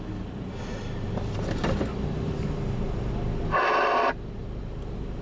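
Parked car's engine idling, a steady low hum heard from inside the cabin. There is a sharp click about one and a half seconds in and a loud half-second burst of sound around three and a half seconds in.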